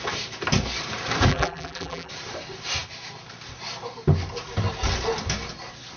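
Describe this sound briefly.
Two people struggling at close quarters: strained, gasping vocal noises and scuffling.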